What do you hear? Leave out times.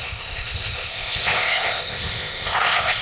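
Steam locomotive at a stand hissing steam steadily.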